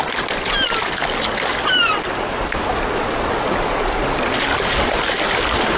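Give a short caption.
Steady rushing of a shallow river flowing over gravel.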